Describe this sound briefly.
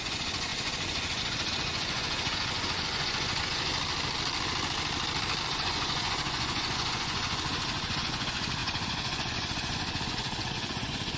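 Two-wheel power tiller's single-cylinder diesel engine running steadily with a fast, even chugging as the tiller drives through a muddy paddy field.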